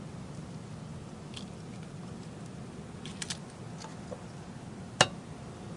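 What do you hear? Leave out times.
Eggs tapped against the rim of a stainless steel mixing bowl to crack them.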